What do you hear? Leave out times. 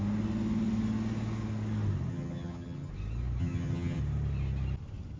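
Ford Explorer Sport Trac's engine pulling the truck over a rough dirt track, its note rising and falling again and again as the throttle is worked, with tyre and wind rumble on a microphone mounted outside on the truck's body and a few sharp ticks from debris.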